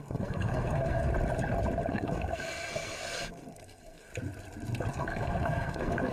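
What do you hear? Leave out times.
Scuba diver breathing through a regulator underwater.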